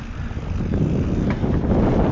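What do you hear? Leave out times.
Steady wind noise on the action-camera microphone, mixed with knobby tyres rolling over a dry dirt trail on a downhill run on a Scott Ransom mountain bike. Now and then the bike gives a short click or rattle.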